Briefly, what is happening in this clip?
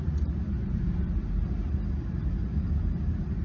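Steady low rumble of running machinery, unchanging throughout.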